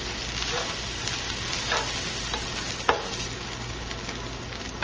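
Metal spatula stirring and knocking against a steel wok of simmering pickled-mustard-green broth, over a steady sizzling hiss. A few sharp clinks, the loudest about three seconds in.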